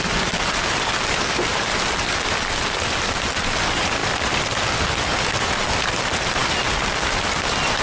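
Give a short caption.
Steady heavy rain falling, its level shifting at a few cuts.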